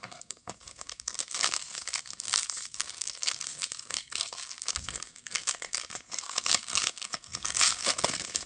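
Foil wrapper of a Panini Absolute football card pack crinkling and tearing as it is handled and ripped open: a dense run of crackles, louder about one and a half seconds in and again near the end.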